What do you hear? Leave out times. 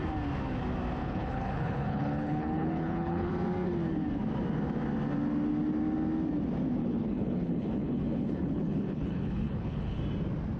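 Yamaha R15M motorcycle engine running at road speed, its note rising and falling several times with throttle changes and gear shifts, over steady wind and road rush on the microphone.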